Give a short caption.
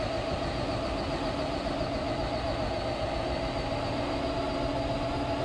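Traxxas TRX-4 Sport RC crawler's electric motor and gears whining at a steady high pitch under load as it tows a person in a wheelchair, over the hiss of tyres and wheelchair wheels rolling on the walkway floor.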